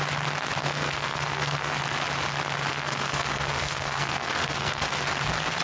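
Steady rain falling and pattering on an umbrella, with a low steady hum underneath that stops near the end.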